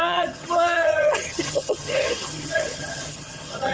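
Voices laughing and calling out in the first second and a half, over the steady hiss and low hum of an inflatable costume's battery-powered blower fan.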